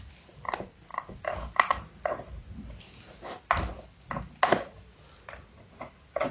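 Plastic spatula scraping and tapping against a plastic mold tray as damp powder mix is pressed and shaped into the molds. The sounds are quiet, short and irregular, a few each second.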